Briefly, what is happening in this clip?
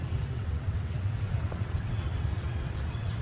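Outdoor ambience.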